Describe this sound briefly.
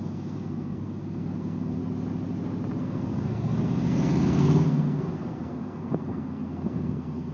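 1987 Mustang GT's 5.0 V8 heard from inside the cabin while driving.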